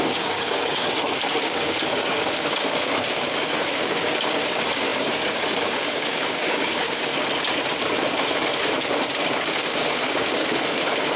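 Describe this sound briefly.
Hailstorm: hailstones and heavy rain pelting down in a dense, steady clatter of small hard impacts.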